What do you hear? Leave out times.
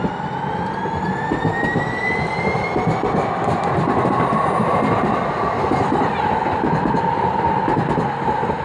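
A train passing close by. Its wheels click repeatedly over the track, and a whine rises steadily in pitch as it goes.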